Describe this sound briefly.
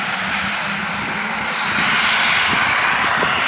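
Boeing 757-200 airliner's jet engines heard from a distance.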